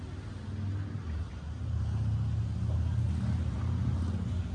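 Superyacht's diesel engines running during a stern-to docking manoeuvre, a steady low rumble that grows louder about two seconds in.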